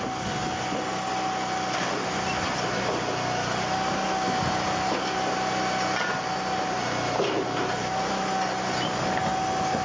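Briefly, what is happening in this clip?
Engine-driven Powersplit vertical wood splitter and its conveyor running steadily.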